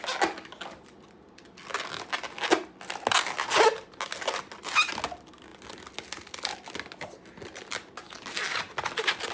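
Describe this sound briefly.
Long latex modelling balloons rubbing and squeaking against each other and against the hands as they are twisted and bent into shape, in irregular bursts with short pauses.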